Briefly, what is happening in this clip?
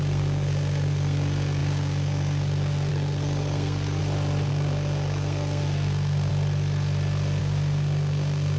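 The 520-SC Snow Chucker's engine running at a steady speed as the machine creeps along, heard from inside its cab. It is a loud, even drone with no change in pitch.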